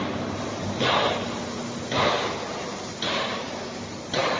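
Blown-film extrusion machine running, with a sharp hiss about once a second, each burst fading quickly, over a steady machine hum.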